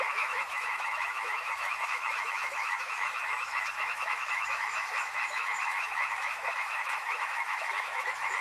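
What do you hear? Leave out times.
Many frogs calling at once in a dense, steady chorus of rapidly pulsing calls, with no break or change.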